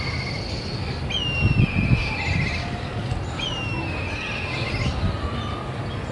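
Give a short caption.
Black kites calling.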